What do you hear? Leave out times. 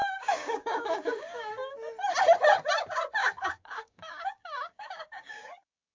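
A group of girls laughing together.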